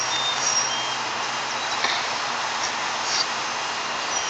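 Husky's paws scratching and digging in wood-chip mulch, faint against a steady background hiss, with a bird's short high chirping phrase near the start and again near the end.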